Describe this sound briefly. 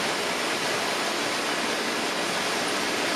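Steady rushing roar of a jet airliner running on the ramp, with a few faint steady tones beneath the rush.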